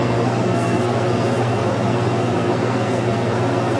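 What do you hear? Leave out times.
Steady mechanical hum of restaurant kitchen equipment, even and unchanging, with a faint high whine over it.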